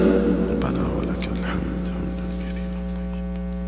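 A man's chanting voice dies away in the room's reverberation over the first two seconds, leaving a steady electrical mains hum from the sound system with a few faint clicks.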